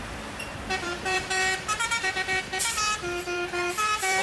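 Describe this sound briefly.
Truck's multi-tone 'telolet' air horn playing a tune in quick stepped notes.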